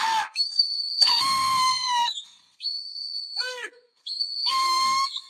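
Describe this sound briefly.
Loud human whistling to a flock of pigeons in flight: a few quick arching notes.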